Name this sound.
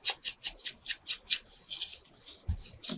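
ink blending tool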